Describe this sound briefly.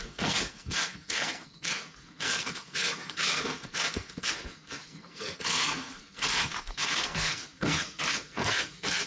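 Straw broom sweeping dry leaves, twigs and loose dirt across packed earth: quick, repeated scratchy strokes that keep on steadily.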